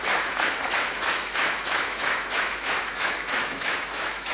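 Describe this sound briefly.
Audience applauding in a hall.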